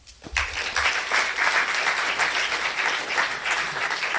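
Audience applauding, starting about half a second in: many hands clapping at once.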